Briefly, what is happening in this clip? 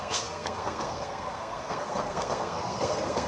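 Outdoor background noise that builds to a peak mid-way.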